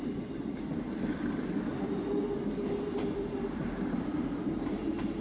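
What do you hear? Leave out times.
Class 158 two-car diesel multiple unit running past close by, a steady rumble of its diesel engines and wheels on the rails.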